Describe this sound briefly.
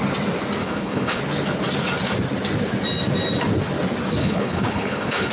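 Commercial kitchen noise: a steady rush from the lit gas burners and range, with sharp clinks and knocks of metal pans and utensils.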